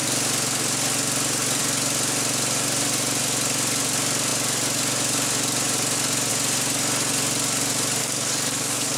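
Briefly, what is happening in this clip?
A 1985 Wood-Mizer LT-30 portable band sawmill running steadily, its engine driving the band blade through a log.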